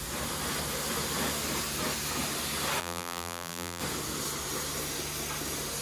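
Self-service car-wash spray wand spraying foam onto a car body: a continuous hiss of spray with a steady low hum underneath.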